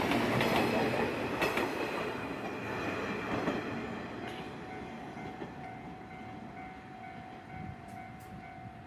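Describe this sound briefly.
JR West 103 series electric train passing close by at a level crossing.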